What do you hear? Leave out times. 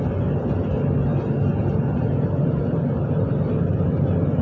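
Tata truck's diesel engine running under way with tyre and road noise, heard inside the cab.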